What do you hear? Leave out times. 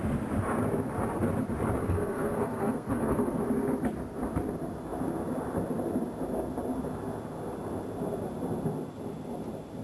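Thunderstorm: steady heavy rain with low rolling thunder, dense and rumbling.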